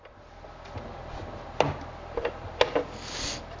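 Wooden drawer being slid and handled: a rubbing wood-on-wood slide with a few light wooden knocks, and a short scrape near the end.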